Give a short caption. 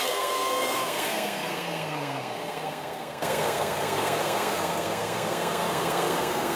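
A Jeep Cherokee's engine revved in repeated surges.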